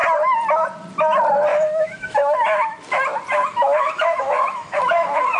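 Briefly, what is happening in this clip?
A pack of beagles giving tongue while hunting roe deer, many hounds baying and yelping over one another.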